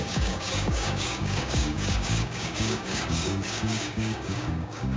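Hand saw ripping lengthwise along the grain of a wooden plank in a quick, even rhythm of back-and-forth strokes, easing off just before the end.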